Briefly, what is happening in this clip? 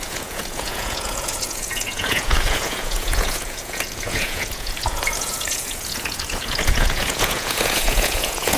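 Battered morel mushrooms frying in hot oil in a cast iron skillet, a steady crackling sizzle. A few low thumps stand out.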